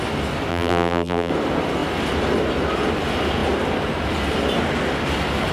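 Freight train of sliding-hood steel-coil wagons rolling past close by, the wheels running on the rails with a steady, even level of noise.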